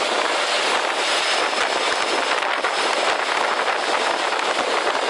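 Bangkok water bus under way: a steady, loud rush of its engine and the water, with wind on the microphone.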